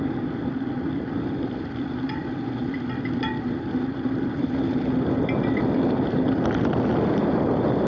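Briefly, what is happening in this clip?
Bicycle's knobby tyre rolling along a road, with wind rushing over the microphone.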